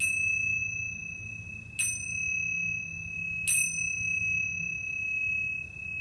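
Small hand cymbals (tingsha) struck together three times, about a second and a half apart. Each strike leaves a long, clear, high ring that runs into the next, rung to close the yoga practice.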